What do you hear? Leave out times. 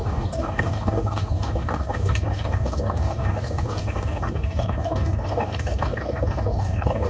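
Aquarium filter running in a turtle tank: water trickling steadily, over a steady low hum.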